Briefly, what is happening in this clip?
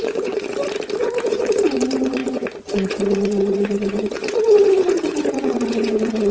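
A voice humming through a straw into a cup of water, so the tone comes out bubbling.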